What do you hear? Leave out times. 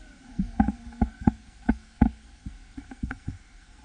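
A large animal moving close by in forest brush.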